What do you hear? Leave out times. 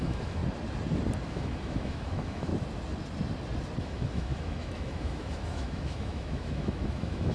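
A freight train of open-top gondola cars rolling past with a steady low rumble of wheels on rail.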